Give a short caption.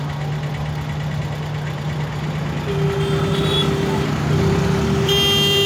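Street traffic in a jam.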